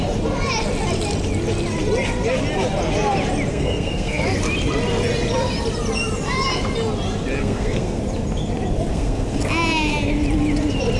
Soundscapes > Nature
Kids playing in the park, many birds
kids playing in a park, there are many birds around
birds, kids, park, playground